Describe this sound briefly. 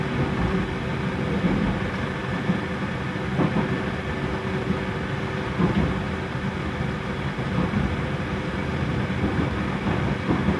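Running noise inside a JR Central 313 series electric train in motion: a steady rumble of wheels on rail under loud air-conditioning noise.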